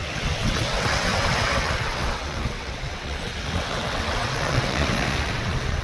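Wind buffeting the microphone, in uneven gusts, over a steady wash of small waves breaking on the bay shore.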